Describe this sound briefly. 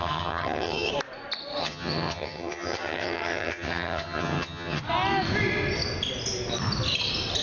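A basketball bouncing on a hardwood gym floor during play, under the voices of players and spectators echoing in a large hall.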